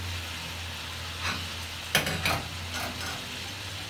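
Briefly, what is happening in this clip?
Meatball curry sizzling in a large aluminium pot on a gas stove, over a steady low hum.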